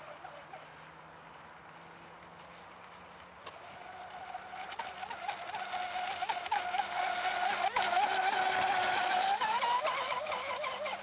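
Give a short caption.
The motor of a radio-controlled catamaran speedboat running flat out across the water, a high whine.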